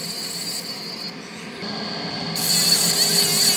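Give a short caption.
A JPT 50 W fiber laser engraves a gold-tone metal heart locket with a thin, high-pitched buzzing hiss.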